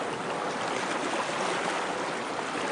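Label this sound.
sea waves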